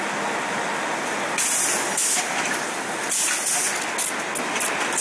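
Fully automatic double-head tying machine for bundles of corrugated boxes cycling: a string of short, sharp air hisses from its pneumatic cylinders begins about one and a half seconds in, over a steady background of machinery noise.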